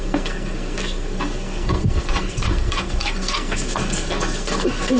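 Irregular soft clicks and smacks, a few a second, with a dog's short whine near the end.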